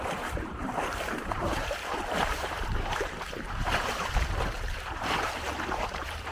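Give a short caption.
Seaside ambience: waves washing on the shore, with wind rumbling on the microphone.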